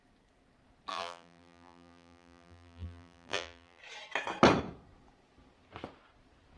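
Clinks and clatters of a metal serving spoon and a stainless steel bowl against a ceramic plate while shredded cabbage is served: one clink about a second in, a cluster of louder clatters a second later, and a lighter knock near the end.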